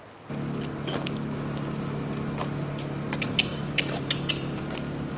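A steady low hum starts suddenly about half a second in and holds, with scattered irregular clicks and scuffs of footsteps on the ground.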